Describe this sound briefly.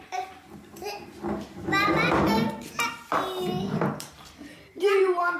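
Young children talking and babbling in short bursts, not clear enough to make out as words.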